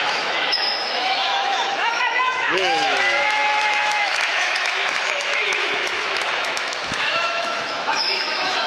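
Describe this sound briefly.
Basketball game in a sports hall: the ball bouncing, sneakers squeaking on the court in many short high squeals, and players and spectators calling out.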